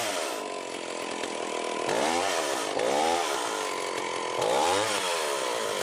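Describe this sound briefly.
Chainsaw cutting through the thick flesh of a giant pumpkin.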